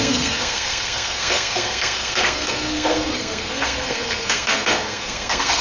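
Chopped onion, garlic and tomato sizzling in oil in a kadhai while a spatula stirs them, with sharp clicks and scrapes of the spatula against the pan, the loudest two a little after four seconds in.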